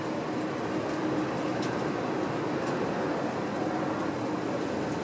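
Steady mechanical hum with an even rushing noise underneath, holding one level throughout.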